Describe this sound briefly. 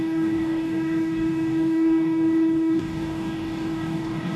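Hydraulic press's pump motor humming steadily.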